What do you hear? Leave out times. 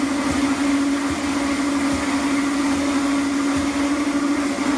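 Escalator step-cleaning machine running over the moving steps: a loud, steady motor hum at one even pitch, with a low uneven rumble beneath.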